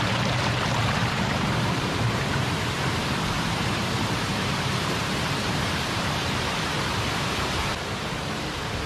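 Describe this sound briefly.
Man-made waterfall.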